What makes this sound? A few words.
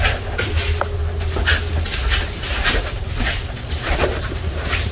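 footsteps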